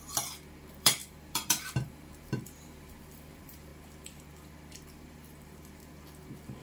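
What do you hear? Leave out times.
Spoons clinking and scraping against plates as people eat.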